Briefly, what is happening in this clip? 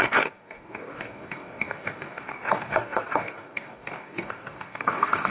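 Airsoft guns firing in short bursts of sharp cracks.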